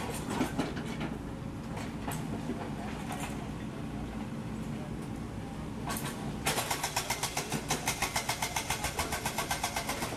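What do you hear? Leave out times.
Diesel engines of construction machinery running steadily.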